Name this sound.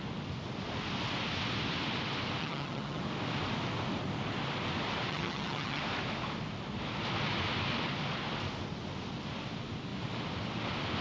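ocean waves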